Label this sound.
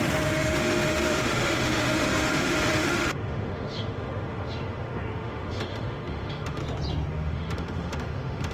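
car engine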